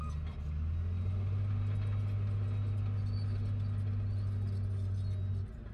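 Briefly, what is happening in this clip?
Komatsu crawler bulldozer's diesel engine running steadily under load, with its reversing alarm beeping in three spells of evenly spaced beeps as it backs up. The engine note dips briefly each time it shifts direction.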